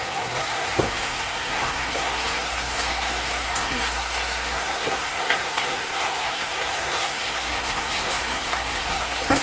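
Bacon frying in oil in a pan, a steady sizzle with a few sharp pops.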